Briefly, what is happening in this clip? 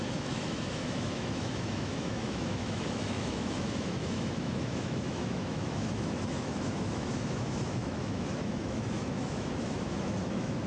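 Container freight train's wagons rolling past close by: a steady, loud noise of wheels running on the rails.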